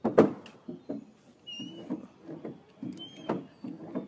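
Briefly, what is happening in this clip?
A long stick carried by a dog knocking against the wooden railings of a footbridge: four sharp wooden knocks.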